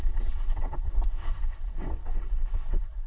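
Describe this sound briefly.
Irregular scraping and rustling over a steady low wind rumble on the microphone.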